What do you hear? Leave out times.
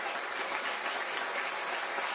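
Sustained applause from a large crowd, steady and even throughout.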